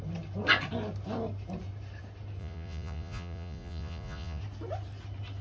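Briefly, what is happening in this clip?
Australian Shepherd puppies playing.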